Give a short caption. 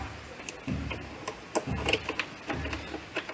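Hand work in a car's engine bay.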